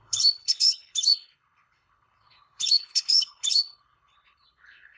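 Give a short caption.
Crimson sunbird singing.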